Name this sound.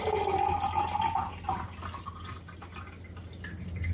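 pouring water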